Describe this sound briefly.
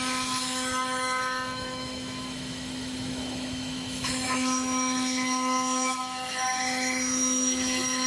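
Wood router running at speed with a bearing-guided bit cutting camphor laurel: a steady high motor whine over the hiss of the cut.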